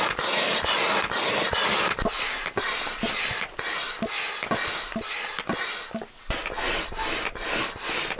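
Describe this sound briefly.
Hand air pump inflating the air beams of a Crua insulated inner tent.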